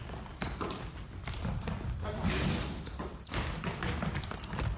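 Basketball game on a hardwood gym court: scattered thuds of the ball and short high sneaker squeaks, echoing in the hall.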